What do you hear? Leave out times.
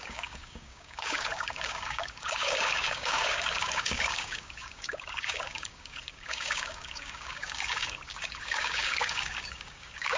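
Shallow muddy water stirred by hands and a plastic basket while groping for fish.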